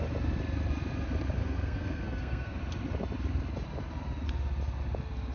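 250 cc single-cylinder dual-sport dirt bike engine running steadily at cruising speed, heard from the bike being ridden, with a heavy low rumble throughout.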